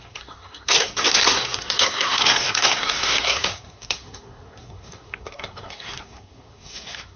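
A gingerbread house on its base being handled and turned round on a tabletop: a burst of rapid clattering and scraping for about three seconds, then a few light clicks and taps.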